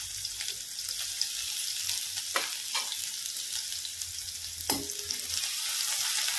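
Crushed garlic and ginger with cumin sizzling in hot oil in a non-stick kadhai, a steady crackling hiss. A steel spoon knocks against the pan a few times in the second half.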